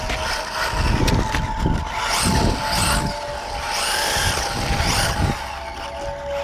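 Traxxas 1/16 Revo VXL brushless RC truck driving in several short bursts, its motor whine rising and falling with each burst of throttle. Its differential has been shimmed to stop it skipping.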